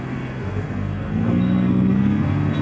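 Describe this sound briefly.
A motor vehicle's engine running close by.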